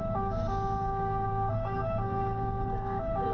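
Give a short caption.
Italian fire engine's two-tone siren sounding continuously, heard from inside the cab, switching back and forth between a lower and a higher note over the steady hum of the truck's engine.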